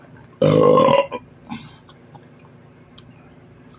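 A man's single loud burp lasting under a second, about half a second in, followed by faint small clicks.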